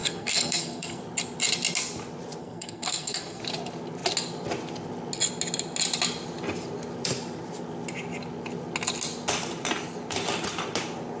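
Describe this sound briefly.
Small metal screws dropped one by one into the holes of a quadcopter frame plate, making irregular light clicks and clinks.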